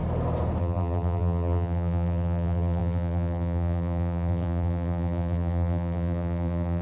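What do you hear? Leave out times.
Cummins ISL9 diesel engine of a New Flyer XDE60 hybrid articulated bus idling, with several short hisses of compressed air from the air brake system.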